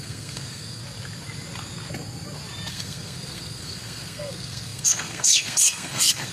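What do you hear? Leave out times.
Macaque monkeys calling.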